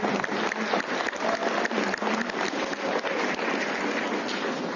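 Audience applauding in a theatre hall: many hands clapping densely and steadily.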